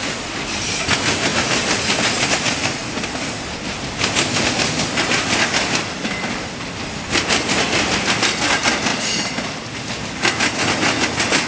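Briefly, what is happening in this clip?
Freight train cars rolling past, their wheels clicking over rail joints.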